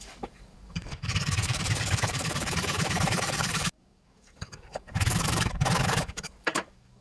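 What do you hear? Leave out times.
Hand saw cutting through a brass rod held in an aluminium mitre box, with rapid rasping strokes.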